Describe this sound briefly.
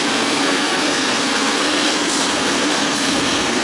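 A freight train's cars rolling past close by, giving steady, loud wheel-on-rail noise with a constant low hum.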